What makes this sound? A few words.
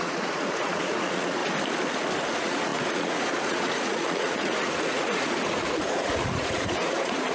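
stream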